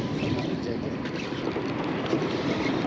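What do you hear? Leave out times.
Steady rush of wind on the microphone over moving water.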